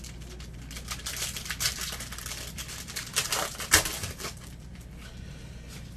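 Thin clear plastic crinkling in the hands as trading cards are handled, in irregular bursts, loudest about three and a half seconds in.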